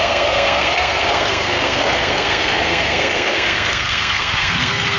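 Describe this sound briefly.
Plarail battery-powered toy trains running on plastic track.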